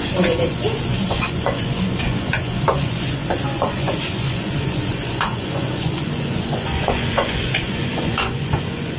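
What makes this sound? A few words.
stir-frying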